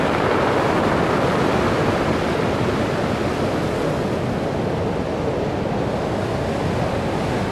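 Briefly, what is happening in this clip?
Sea surf washing onto a shore.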